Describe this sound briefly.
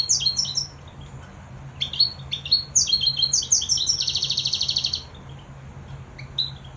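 A caged finch singing.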